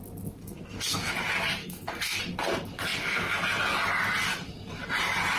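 A spoon scraping thick cream cheese out of a plastic tub, a run of scrapes with a few light knocks, starting about half a second in.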